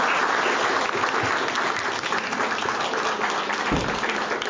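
Audience applauding: dense clapping from a roomful of people that slowly thins out.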